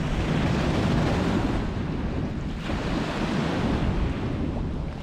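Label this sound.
waves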